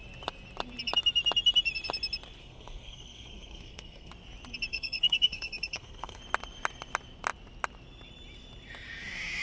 Laysan albatross soundscape ... Sand Island ... Midway Atoll ... laysan calls and bill clapperings ... white tern calls ... open lavalier mics ... warm ... slightly blustery morning ...